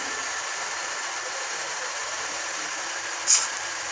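Room tone: a steady low hum and hiss, with one brief sharp hiss about three and a half seconds in.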